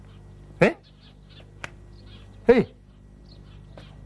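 A man's voice calling two short coaxing words, each falling in pitch, with faint bird chirps behind.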